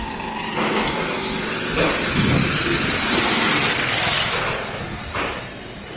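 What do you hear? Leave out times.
Street ambience in a city alley.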